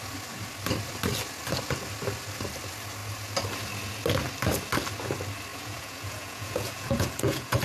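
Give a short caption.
Wooden spoon stirring cooked cowpea leaves into frying tomatoes in an aluminium pot, with scattered knocks and scrapes against the pot over a faint sizzle.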